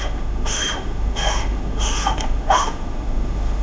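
Threaded aluminium lens element being unscrewed by hand, a series of about five short scraping twists roughly 0.7 s apart, fading out in the last second.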